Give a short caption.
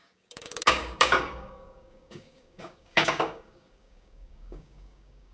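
Hammer striking the steel crown wheel and carrier of an Isuzu rear differential held in a vise, to free the old ring gear.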